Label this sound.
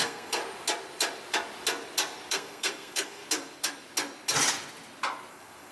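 hammer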